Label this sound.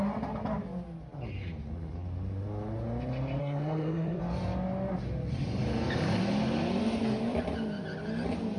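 race car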